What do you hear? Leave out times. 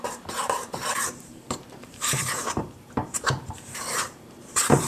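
Spoon and metal utensil clatter in kitchen bowls as bread dough ingredients are measured in: a few light clinks.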